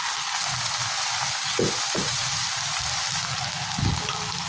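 Cabbage and egg omelette sizzling steadily in hot oil in a nonstick frying pan, with a few soft knocks.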